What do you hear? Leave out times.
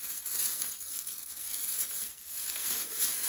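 Thin plastic garbage bag rustling and crinkling as metal wire racks are pushed into it, with a few light clinks of the wire frames.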